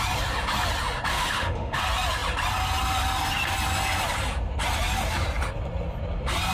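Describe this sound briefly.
Electric motors and plastic gearing of an RC excavator whirring in several bursts that start and stop as its arm and tracks move.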